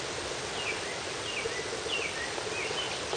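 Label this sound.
bird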